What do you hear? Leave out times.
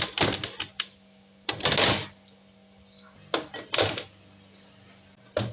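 Plastic drink bottles being set one after another into a refrigerator door shelf: about a dozen short knocks and clatters at uneven spacing, some in quick pairs. A steady low hum runs underneath.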